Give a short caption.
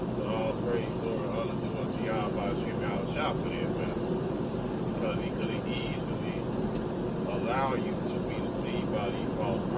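Steady road and engine noise inside a moving car's cabin at highway speed, with a man's voice talking over it.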